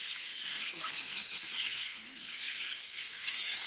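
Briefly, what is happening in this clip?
A large mixed flock of parrots and scarlet macaws calling: a dense, continuous din of high-pitched squawks and chatter, with single louder squawks standing out here and there.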